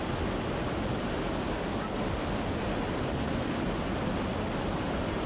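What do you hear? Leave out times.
Small cascading waterfall rushing steadily, an even unbroken roar of falling water.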